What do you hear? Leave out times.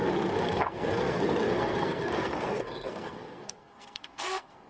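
Bench drill press running and boring into a block of wood with a loud, steady noise.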